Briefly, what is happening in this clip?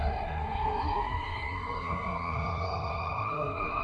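Alternate-version Russian emergency alert system alarm.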